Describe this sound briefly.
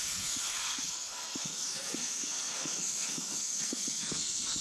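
Pressurised factory gas charge hissing out of a new split air conditioner's indoor-unit copper refrigerant pipe as its sealing cap is loosened with a wrench: one loud, steady hiss. The strong pressure is the sign that the coil and pipes came sealed, with no leak.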